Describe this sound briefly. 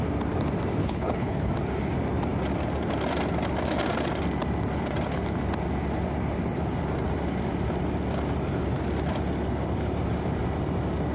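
A motor vehicle's engine droning steadily at cruising speed, with road and wind rush, heard from on board as it drives along.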